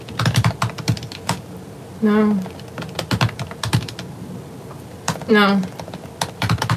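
Typing on a computer keyboard: three short bursts of key clicks, the first about half a second in and the last near the end.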